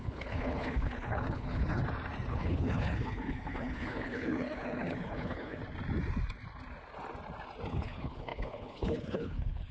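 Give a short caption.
Mountain bike riding a rough dirt trail.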